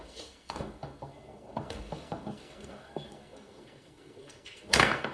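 Foosball game in play on an Ullrich Sport table: the ball clacking against the plastic players and table walls, with the rods knocking in quick irregular hits, and one much louder hard bang about four and a half seconds in.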